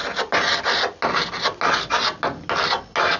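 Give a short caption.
Chalk scraping across a chalkboard in a run of short strokes with brief pauses, as small looping curves are drawn.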